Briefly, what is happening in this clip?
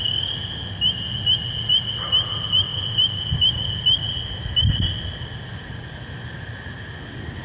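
Distant coyote howl.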